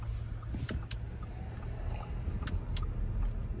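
Steady low rumble of a running car heard from inside the cabin, with a few light clicks.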